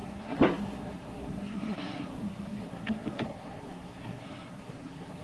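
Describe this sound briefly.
A steady low mechanical hum.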